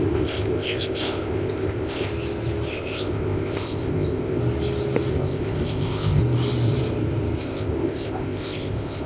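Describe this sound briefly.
Fingers spreading a thick turmeric paste face mask over the skin: soft, irregular scratchy rubbing over a steady background hum.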